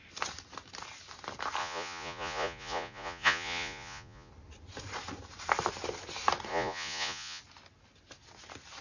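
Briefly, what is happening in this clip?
Stickers being peeled one after another off a glossy sticker sheet and pressed onto a paper magazine page, with the sheet crinkling as it is handled. The sounds are faint short rips and crackles, coming on and off with brief pauses.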